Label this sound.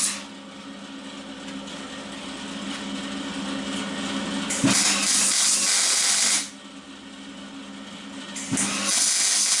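MIG welder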